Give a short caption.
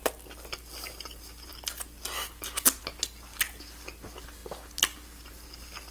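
Close-miked eating of a multi-patty Big Mac.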